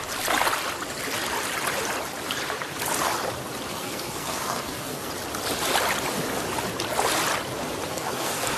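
Small waves lapping and splashing at the water's surface, a soft wash that swells every second or two.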